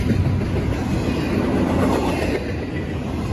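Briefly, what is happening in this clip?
Double-stack intermodal freight cars rolling past at track side. The steel wheels clatter over the rail in swelling and fading waves, with a thin, steady high squeal over them.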